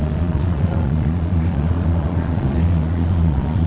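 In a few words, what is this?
background rumble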